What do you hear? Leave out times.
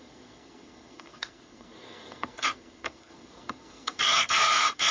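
Handling noise: a few light clicks and taps.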